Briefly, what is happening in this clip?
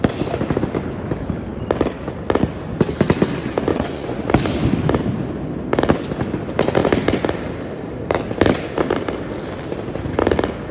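Consumer fireworks going off: a rapid string of bangs, pops and crackles.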